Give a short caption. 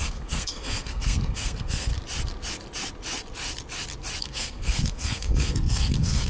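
Abrasive work on rusty metal pump parts.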